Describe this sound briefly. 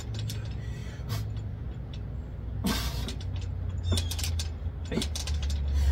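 Steel dip station creaking and clunking under a man's weight as he does dips.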